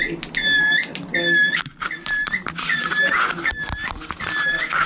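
Toilet cistern fill valve squeaking as the cistern refills: a short, high squeak repeating a little faster than once a second, the sign of a faulty fill valve that needs replacing. A few sharp knocks about two-thirds of the way through.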